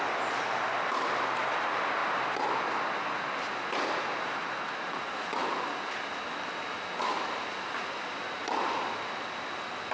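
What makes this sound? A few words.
tennis racket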